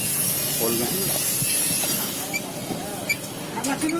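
A steady hiss, with faint voices in the background and a few light clicks near the end.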